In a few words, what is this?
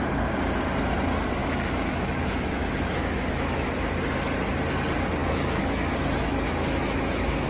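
truck engine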